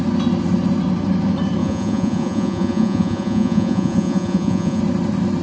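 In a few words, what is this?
truck crane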